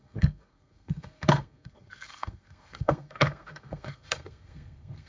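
Plastic embossing plates and a 3D embossing folder being lifted off, handled and set down on the work mat: a series of sharp clacks and knocks, with a brief paper rustle as the folder is opened.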